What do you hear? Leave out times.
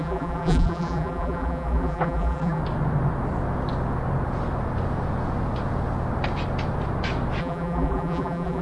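Steady hum of a large workshop hall, with scattered small clicks and knocks as wooden wedges and plywood parts are shifted by hand.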